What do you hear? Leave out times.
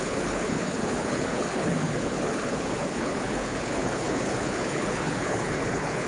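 River floodwater rushing through a flooded cave temple: a loud, steady wash of flowing water. The river is in spate after a cloudburst upstream.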